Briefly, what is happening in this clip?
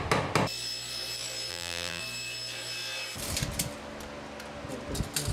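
Table saw running and cutting a pine board, a steady motor sound with knocks and scraping of wood and tools in between.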